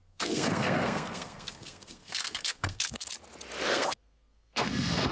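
A loud shotgun blast at a turkey, dying away over a second or so, followed by irregular rustling and thumps; after an abrupt break, a second shotgun blast near the end.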